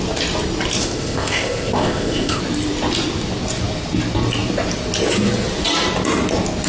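Eating by hand from metal plates: scattered wet mouth smacks and chewing clicks, with fingers working through rice and curry. A few louder quick clicks come about five and a half to six and a half seconds in.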